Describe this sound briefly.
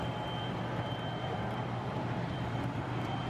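O-gauge three-rail model train rolling along the track with a steady rumble.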